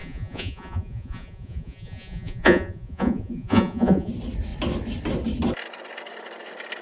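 Hands working a headlight's mounting ring and adjuster parts into place: irregular rubbing and scraping with light clicks and a few sharper knocks in the middle. The handling stops about five seconds in, leaving a faint steady hiss.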